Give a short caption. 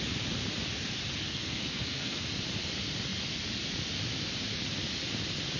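Steady, loud rush of muddy floodwater pouring over a rock face in a torrent, mixed with heavy rain.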